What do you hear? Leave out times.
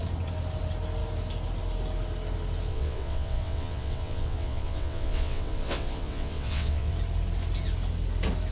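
Steady, loud drone of a squid-jigging boat's engine and deck machinery.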